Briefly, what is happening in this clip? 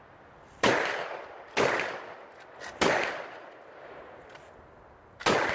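Two BigHorn Armory Spike Driver lever-action rifles in .500 Smith & Wesson being fired in turn.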